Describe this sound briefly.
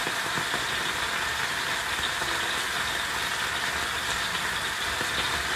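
Scallops searing in hot olive oil in a frying pan, with a steady sizzle and a few scattered pops. The first side is caramelizing and has not yet been turned.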